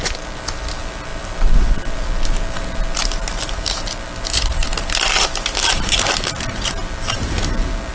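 A foil trading-card pack wrapper being torn open and crinkled by hand, in several short rips and rustles, the sharpest about one and a half seconds in and again past the middle.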